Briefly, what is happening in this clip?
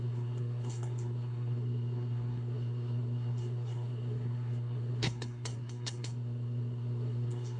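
Steady low mechanical hum of a kitchen appliance motor running throughout.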